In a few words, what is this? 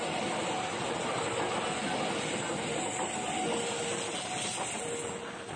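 passing train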